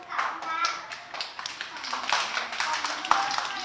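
A class of young children clapping their hands, many pairs of hands at once in a quick, irregular patter that starts about a third of a second in.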